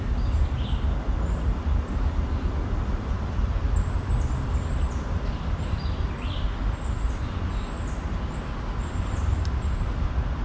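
Outdoor woodland ambience: a steady low wind rumble on the microphone, with scattered short, high bird chirps that come more often from about four seconds in.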